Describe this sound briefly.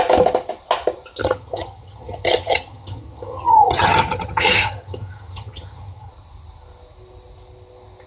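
Half-frozen Sprite being tipped and shaken out of a cut-open aluminium can into a plastic cup. Scattered clicks, scrapes and drips of slush and ice are heard.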